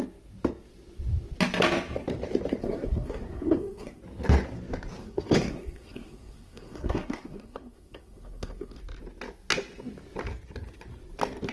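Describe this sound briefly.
Hard plastic parts of a toy mini kitchen being handled and fitted together: irregular clicks, knocks and taps of plastic on plastic.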